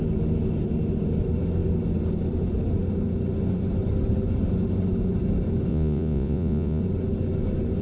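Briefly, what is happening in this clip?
Diesel engine of a loaded log truck running as it rolls slowly along, heard from outside the cab.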